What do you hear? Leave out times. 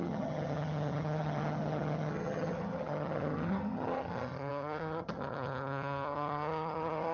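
Toyota Yaris WRC rally car's turbocharged 1.6-litre four-cylinder engine running loud throughout.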